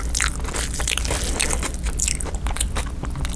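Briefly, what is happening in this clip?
Close-miked mouth sounds of a person eating by hand: chewing, wet smacking and crunching bites, with frequent irregular clicks.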